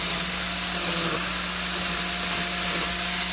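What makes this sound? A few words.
chainsaw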